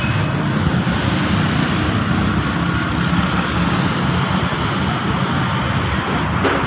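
Loud, steady machine noise running without a break, like a motor.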